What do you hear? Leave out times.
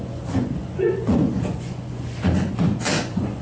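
Irregular knocks and clunks of a plastic airtight clay bin and its lid being handled, opened and pressed shut.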